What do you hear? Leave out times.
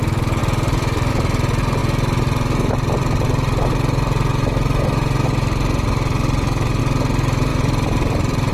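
Royal Enfield Classic 500's single-cylinder four-stroke engine running steadily as the motorcycle is ridden along at road speed.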